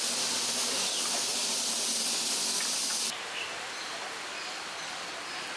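Outdoor ambience: a steady high hiss that drops away abruptly about three seconds in, leaving a quieter background with a few faint bird chirps.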